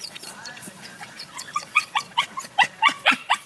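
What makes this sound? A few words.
dog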